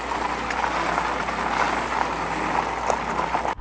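Portable generator running with a steady low hum, with a few faint clicks and crunches of fat bike tyres on gravel. The sound cuts off suddenly near the end.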